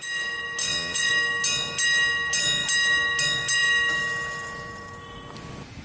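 A bell struck repeatedly, about eight strokes at roughly two a second, each note ringing on, then dying away about three and a half seconds in.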